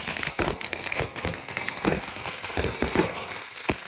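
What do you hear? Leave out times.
Fireworks going off: a fountain firework hissing and spraying sparks amid a dense, irregular run of rapid pops, bangs and crackles from firecrackers and aerial shells.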